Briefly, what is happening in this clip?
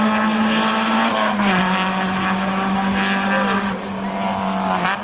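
Rally car engine running hard at high revs as the car accelerates along the stage.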